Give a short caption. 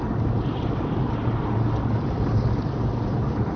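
Small car driving on a wet motorway in rain: a steady low road and tyre rumble with the hiss of rain on the windscreen.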